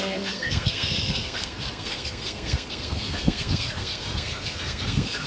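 A steady din of many birds calling at once: the chatter of a nesting egret colony.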